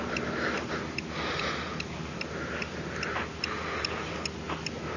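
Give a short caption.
Footsteps crunching on a sandy trail.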